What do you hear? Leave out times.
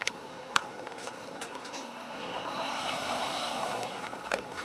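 Fingers handling and twisting the stripped ends of thin two-core wire.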